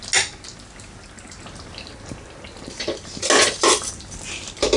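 A steel spoon clinking against a cooking pan a few times while stuffed tomatoes are set into gravy: one short clink shortly after the start and a close pair about three and a half seconds in.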